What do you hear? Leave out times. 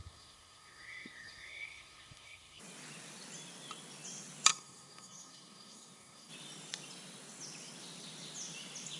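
Woodland birds singing in the dawn chorus: many short chirps and trills from several birds overlapping over a faint steady hiss.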